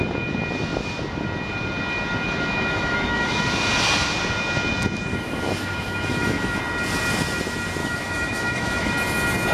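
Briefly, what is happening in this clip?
Freight train cars rolling past at close range: autoracks, tank cars and flatcars.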